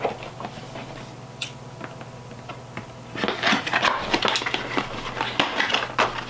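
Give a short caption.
Plastic shrink wrap and packaging crinkling and crackling as product boxes are unwrapped and opened by hand, with sharp clicks of cardboard being handled. It comes in three stretches separated by quieter pauses.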